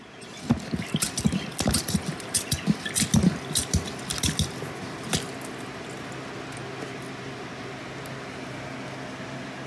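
Wooden dasher churn working cream in a crock: a run of irregular wet knocks and splashes for about five seconds, then only a faint steady hiss.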